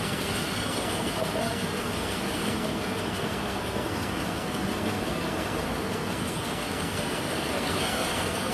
Different sounds in the wood workshop. You hear the ventilation, someone chiselling at a block of wood, a bandsaw, a nail gun, and voices.
Recorded on ZOOM H1
Nice, France, 4 November 2014